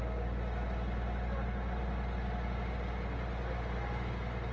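A vehicle engine running steadily, a constant low hum with no change in pitch or level.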